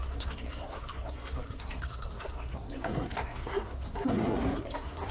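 Kitchen knife cutting soft sapota fruit on a wooden chopping board: scattered light knocks of the blade against the board.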